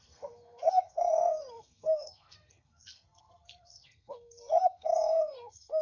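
Spotted dove cooing: two phrases of its call about four seconds apart. Each is a soft low note rising into a long coo, then a short final coo. Faint high chirps of small birds sound in the background.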